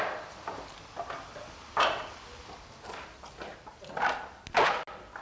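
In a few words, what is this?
wood blocks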